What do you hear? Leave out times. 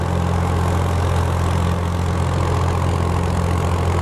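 Vehicle engine running steadily at low revs, heard from inside a pickup truck's cab as it creeps along, with a steady low hum.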